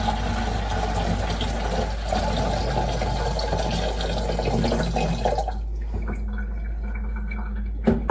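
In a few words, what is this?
pouring liquid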